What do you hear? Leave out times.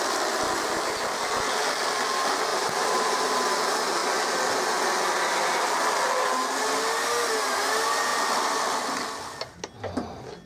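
A chainsaw cutting into a wooden block, steady machine noise.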